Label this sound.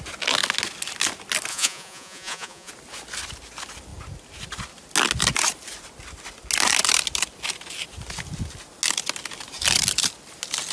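birch bark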